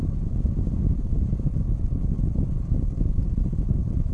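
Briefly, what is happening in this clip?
Car air conditioning blowing cold air from a dashboard vent: a steady low rush of air that buffets the microphone.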